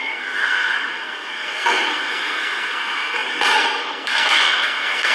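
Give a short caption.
Ice hockey play echoing in an indoor rink: about five sharp cracks of sticks and puck.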